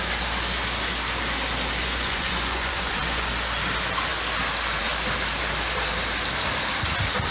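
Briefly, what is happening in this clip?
Steady rush of splashing water from the swimming pool's water jet, with a low steady hum beneath.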